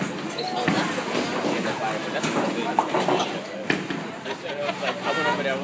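Bowling alley din: people talking, broken by about four sharp thuds of bowling balls.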